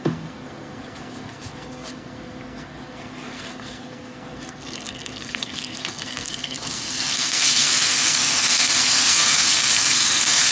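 Raw ground beef sizzling in hot cooking oil in a frying pan: a faint steady hum and a small knock at first, then a dense sizzle that swells as the meat goes in and turns loud and steady about two-thirds of the way in, while a wooden spoon spreads the meat.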